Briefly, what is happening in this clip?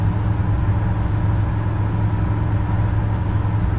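Steady low hum of background noise with faint steady tones above it, unchanging throughout.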